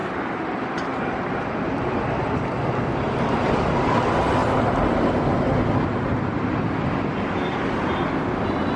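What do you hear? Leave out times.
Highway traffic on a mountain expressway.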